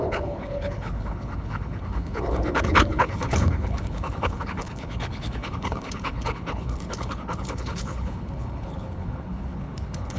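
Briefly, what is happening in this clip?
A bully-breed puppy panting up close while being petted.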